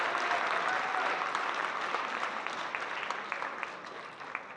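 Audience applause fading steadily, with a few separate claps standing out near the end.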